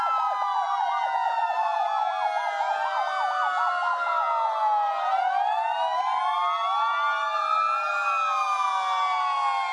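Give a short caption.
Many fire-engine sirens wailing together. Their tones slide up and down out of step with one another in a continuous overlapping chorus.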